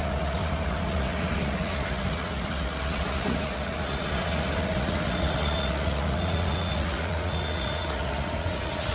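Skid steer loader's engine running steadily under work, with a reversing alarm beeping four times about a second apart midway through.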